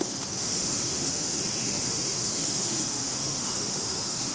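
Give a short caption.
Steady high-pitched buzz of an insect chorus, with faint scattered clicks over it.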